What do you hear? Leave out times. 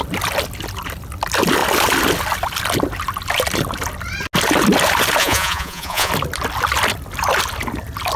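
Water splashing and sloshing in irregular bursts as a toy fire truck is swished back and forth through it by hand to wash it.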